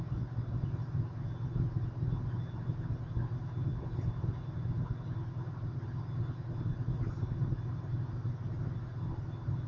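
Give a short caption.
Steady low rumbling hum with no distinct events.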